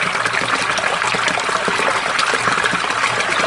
Plätchern der Quelle am Freidrichsbrunnen
Landkreis Bad Dürkheim, Rheinland-Pfalz, Deutschland, April 2020